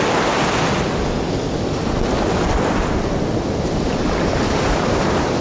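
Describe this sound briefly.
Sea surf washing onto the shore, with wind on the microphone.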